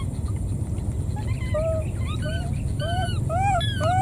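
Baby macaque giving a rapid series of short, high, arching coo calls, about eight of them from a little under two seconds in, coming faster near the end, over a steady low rumble.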